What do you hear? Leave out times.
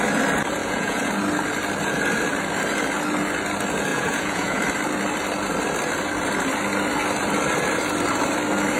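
Stand mixer's motor running steadily at speed 2 as its beater works flour into a bread dough.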